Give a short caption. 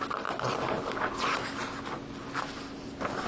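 Magazine pages being turned by hand.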